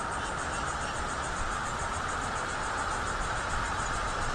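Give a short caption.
Insects trilling steadily, a fast, even pulsing high in pitch, over a constant hiss and a low rumble from the outdoor microphone.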